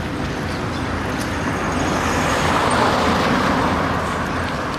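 A vehicle passing by, its noise swelling to its loudest about three seconds in and then fading.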